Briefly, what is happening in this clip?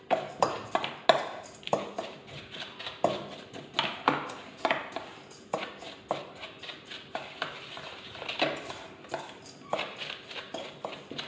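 A metal spoon clinking and scraping against a stainless steel mixing bowl while stirring crushed biscuit crumbs with melted margarine.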